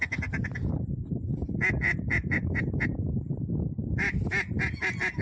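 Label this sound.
duck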